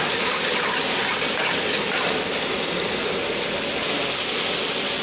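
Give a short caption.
Tomato masala sizzling in hot fat in a pan while a metal ladle stirs and scrapes it.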